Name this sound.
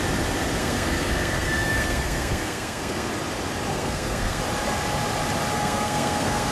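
car engine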